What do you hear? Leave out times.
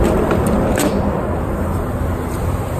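Wind and handling noise rumbling on a phone microphone outdoors.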